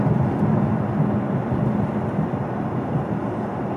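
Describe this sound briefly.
Skoda Superb's 2.0 TSI four-cylinder engine heard from inside the cabin.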